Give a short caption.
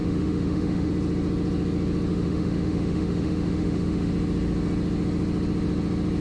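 A vehicle engine running at a constant speed, a steady drone that does not change.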